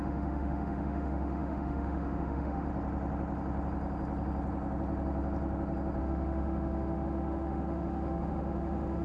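Engine of a wooden passenger boat running steadily under way, an even mechanical note that holds without change.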